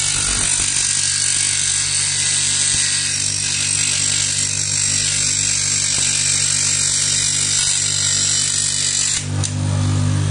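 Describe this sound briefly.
Bench grinder running with a steady motor hum while a metal tube is pressed against its spinning disc and cut.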